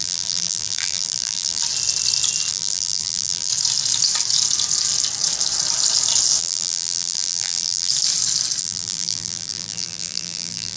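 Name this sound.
frying fat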